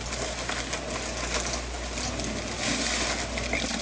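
Artificial baby's breath stems rustling and crackling as a bunch is handled close to the microphone.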